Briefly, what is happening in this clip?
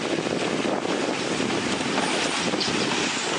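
Dump truck's diesel engine running steadily with its bed tipped up to unload soil, mixed with wind noise on the microphone.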